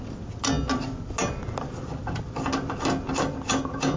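Handling noise on the metal cabinet of an unpowered vintage oscilloscope: two sharp knocks, then a run of lighter knocks and rubbing, several with a short low ring.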